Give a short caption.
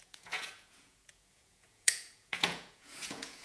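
Plastic cable ties being threaded and pulled tight around the wiring on an air suspension compressor: short ratcheting zips and clicks, with the cables and housing being handled. The sounds come in clusters.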